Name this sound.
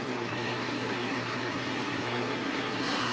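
machine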